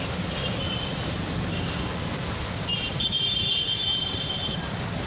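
Large street fountain gushing and splashing steadily over its basin, mixed with passing traffic on a busy road. Vehicle horns sound several times, the loudest from about two and a half seconds in, lasting over a second.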